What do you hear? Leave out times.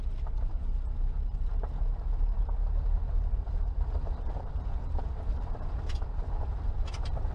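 Suzuki Jimny Sierra JB43 driving on a gravel road: a steady low rumble of engine and tyres on loose gravel.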